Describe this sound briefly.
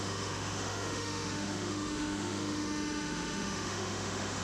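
Stand-on commercial lawn mower's engine running steadily at working speed, close up from the operator's platform, a constant low hum with a steady pitch.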